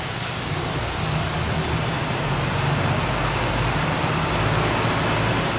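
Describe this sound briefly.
Road-vehicle interior noise while driving on a wet street: a steady low engine hum under tyre and road noise.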